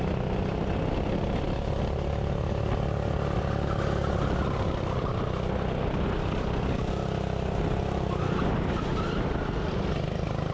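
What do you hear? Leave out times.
Small kart engine running continuously, its pitch rising and falling as the throttle is worked.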